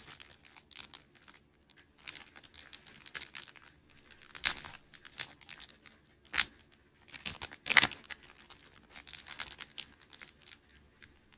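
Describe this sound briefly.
Fingers tapping, scratching and handling a plastic-wrapped cardboard model kit package, making soft clicks and crinkles of the cellophane.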